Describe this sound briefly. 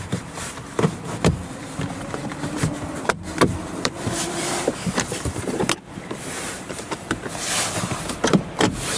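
Hands working car wiring connectors and plastic door trim: a string of sharp plastic clicks as the pieces snap into place, with rustling handling noise between them.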